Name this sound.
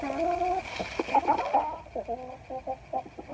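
chicken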